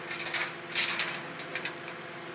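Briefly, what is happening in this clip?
A tow truck runs with a steady hum while a wrecked car is recovered onto it, against repeated sharp metallic clanks, knocks and scrapes from the recovery work.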